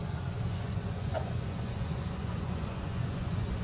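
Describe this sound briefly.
Gas burner under a large steel wok running with a steady low rumble while the red capcay sauce heats, with a few faint clicks.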